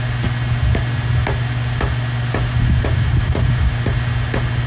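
Milling machine table being traversed to sweep a dial indicator along the vise: a sharp click about twice a second, evenly spaced, over a steady low hum.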